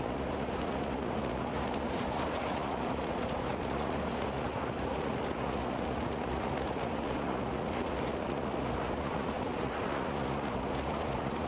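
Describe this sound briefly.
Steady rush of air over the onboard camera of a SkyWalker 1900 FPV plane in flight, with the even hum of its electric motor and propeller underneath.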